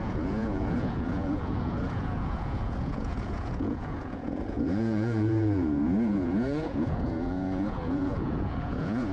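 Enduro motorcycle engine revving, its pitch sweeping up and down over and over as the throttle is worked, loudest about four and a half to six and a half seconds in.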